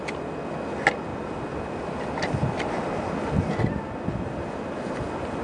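Low rumble of approaching GE diesel locomotives, a three-unit BNSF light engine consist, under steady wind noise on the microphone, with a few faint clicks.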